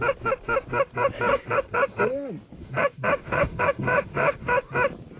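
Canada goose honks and clucks in a fast, even series of short notes, about four or five a second, in two runs of about two seconds each with a lower sliding moan between them.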